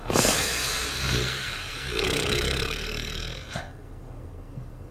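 A man's long, heavy exhale, a sigh with a short voiced groan in the middle, lasting about three and a half seconds.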